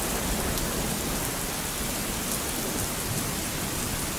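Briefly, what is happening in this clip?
Steady rain falling through a thunderstorm, with rolling thunder.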